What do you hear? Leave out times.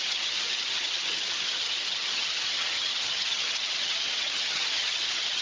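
Steady heavy rain mixed with small hail, an even hiss of drops and pellets falling on a lawn and concrete paving, unchanging throughout.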